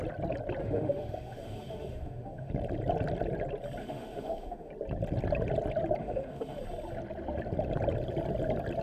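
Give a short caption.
Scuba regulator breathing heard underwater.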